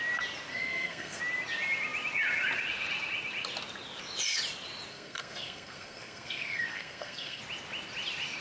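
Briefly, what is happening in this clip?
Forest birdsong.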